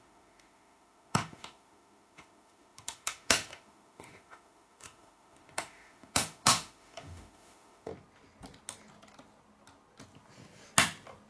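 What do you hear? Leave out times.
Plastic K'nex rods and connectors clicking as they are snapped together and set down on a wooden table: irregular sharp clicks, with a handful of louder snaps spread through.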